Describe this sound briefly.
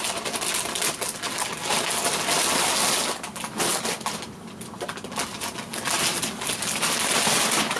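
Plastic protective film being peeled and crinkled off a speaker, with irregular rustling and crackles.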